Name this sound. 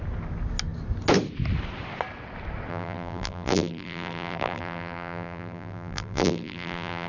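rifle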